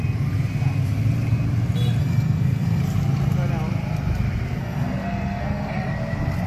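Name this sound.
road traffic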